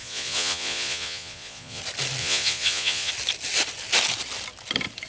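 Thin plastic bag crinkling as it is handled and twisted, in irregular crackles.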